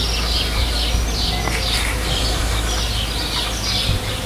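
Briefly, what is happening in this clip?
Outdoor ambience of small birds chirping in quick, repeated high notes over a steady low rumble.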